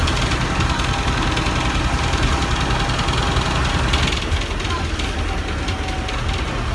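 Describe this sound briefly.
Rear-mounted Leyland O.680 diesel engine of a Bristol RELL6L single-deck bus running under way, heard from inside the saloon as a steady low drone.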